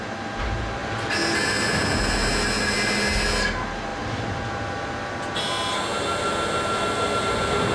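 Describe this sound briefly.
6090 CNC router's stepper motors driving the freshly rebuilt X axis on a test run, moving the spindle carriage in about five separate moves.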